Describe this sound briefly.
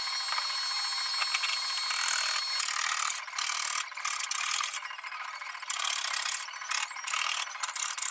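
Hand file rasping along the edge of a laminated plyboard panel, taking off the overhanging formica laminate.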